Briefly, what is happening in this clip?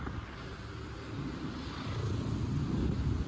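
Riding on a motorbike through busy city traffic: the bike's engine and heavy wind noise on the microphone, with other vehicles around.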